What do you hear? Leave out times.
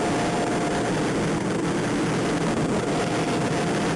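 Electric bounce-house blower running close to the microphone: a loud, steady rush of air with a thin, steady motor whine over it.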